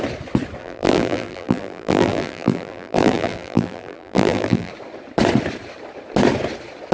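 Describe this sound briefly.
Aerial fireworks bursting overhead.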